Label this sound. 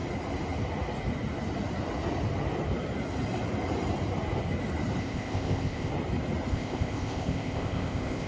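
train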